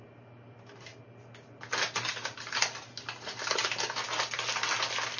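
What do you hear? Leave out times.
Kitchen handling sounds: scattered light clicks and knocks of dishes and utensils over a steady low hum.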